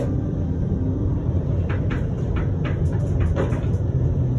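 Steady low rumble of a lift car travelling downward, with a few light clicks.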